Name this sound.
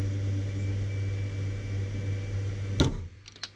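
3D printer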